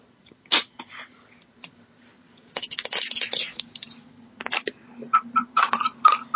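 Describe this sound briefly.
Long fingernails tapping, clicking and scratching on lipstick tubes and caps, in bursts with short pauses.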